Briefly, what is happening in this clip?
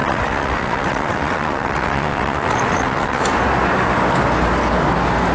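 Steady city traffic noise.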